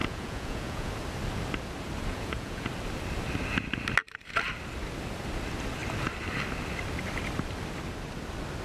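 Steady rush of shallow river water flowing around the wading angler's legs, with a few faint clicks and taps. The sound cuts out for a split second about halfway through.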